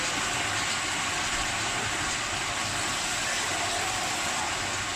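Sweet cured pork (tocino) sizzling and simmering in a pan in about half a cup of water, a steady hiss.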